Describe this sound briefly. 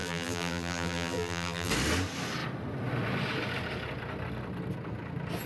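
Tata S-model 4x4 truck engine running, heard from inside the cab as the truck drives into a shallow river.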